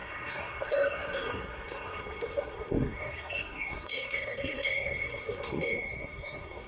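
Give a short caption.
Metal cowbells on cows' collars clanking and ringing irregularly as the cows move.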